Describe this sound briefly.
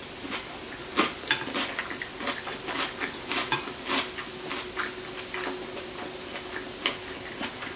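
Close-mic chewing of creamy bowtie pasta salad: soft wet mouth sounds with many small clicks and smacks, over a faint steady hum.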